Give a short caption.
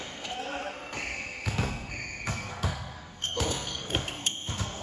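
Basketballs bouncing on a hard gym floor: about a dozen uneven thuds, each echoing in a large hall, with voices talking under them.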